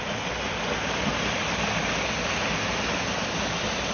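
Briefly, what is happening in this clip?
Metal via ferrata carabiners clinking against each other and the steel safety cable, with scattered scuffs and rustles of steps on rock and dry leaves.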